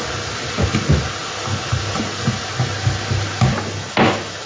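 Mushrooms, onions and pieces of pork belly sizzling in a frying pan, with a spatula stirring and tapping against the pan; a sharp knock about four seconds in is the loudest sound.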